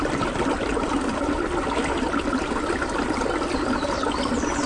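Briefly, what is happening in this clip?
Small forest stream trickling and burbling steadily over stones.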